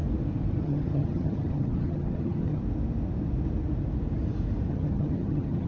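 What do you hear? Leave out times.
Airliner cabin noise on the descent to landing: the steady low rumble of the engines and rushing airflow, heard from inside the passenger cabin.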